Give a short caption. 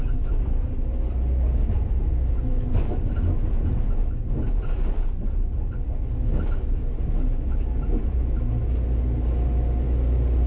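Hyundai crawler excavator's diesel engine running steadily under working load, heard from the operator's cab, with a few sharp knocks from boulders being lifted and moved in the bucket.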